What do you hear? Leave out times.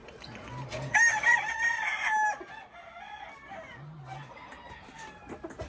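Gamecock crowing.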